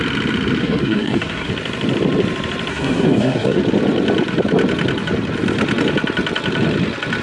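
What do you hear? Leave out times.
Single-cylinder diesel engines of two-wheel walking tractors running under load as they pull trailers of rice sacks. The engine sound has a fast, even firing beat and swells and dips in loudness as the machines work through the field.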